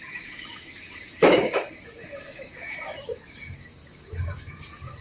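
Whole fish sizzling in oil on a large flat griddle, a steady high hiss, with a loud metal knock about one and a half seconds in and a few lighter clicks.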